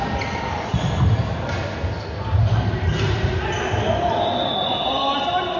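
Volleyball rally in a large sports hall: the ball is struck several times in a few seconds, each hit a sharp smack that echoes around the hall, with players shouting over the play.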